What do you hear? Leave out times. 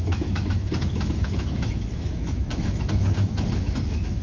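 Freight train gondola cars rolling past: a steady low rumble of steel wheels on rail, with repeated clicking and clacking as the wheels cross the rail joints.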